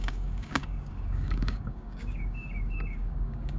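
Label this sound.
footsteps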